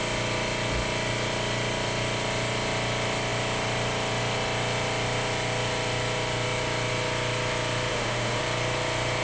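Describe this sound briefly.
Airbrush air compressor running steadily with a motor hum, under a constant hiss of air through a Harbor Freight double-action suction-feed airbrush as it sprays paint.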